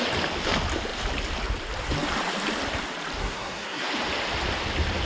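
Seawater washing and lapping against shoreline rocks as a steady hiss, with wind rumbling on the microphone, more so in the second half.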